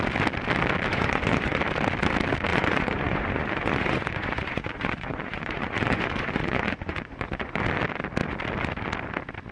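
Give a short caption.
Wind noise on the microphone over a motorcycle's engine while riding at speed.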